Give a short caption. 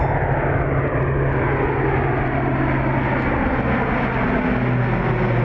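Airbus A400M Atlas four-engine turboprop flying past.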